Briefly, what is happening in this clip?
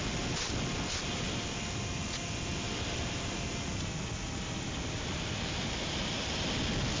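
Loud steady hiss of static from a Mini Sky Walker FPV plane's analog video link.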